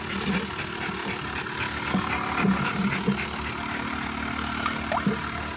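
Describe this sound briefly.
Small aerator pump humming steadily in a bait bucket of water, over a steady high buzz.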